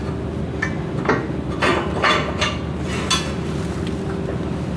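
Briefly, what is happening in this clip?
Irregular metal clinks, clanks and knocks from the steel jack stands and pins on a planter hitch being handled and moved, with a few louder clanks. A steady low hum runs underneath.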